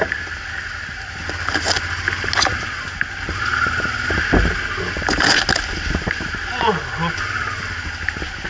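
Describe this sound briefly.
Honda Transalp 600V's V-twin engine running at low speed over a rutted mud track, with repeated knocks and scrapes from bumps and branches brushing the bike.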